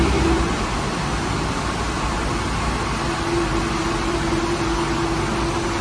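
Steady hum and rush of bakery machinery, with a low rumble underneath and a faint held tone that fades early and returns about three seconds in.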